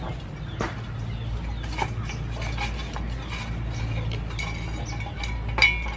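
Outdoor ambience of scattered small chirps, clicks and ticks over a steady low hum. The loudest is a sharp chirp near the end.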